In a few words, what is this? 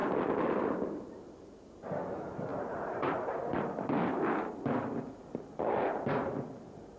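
fireworks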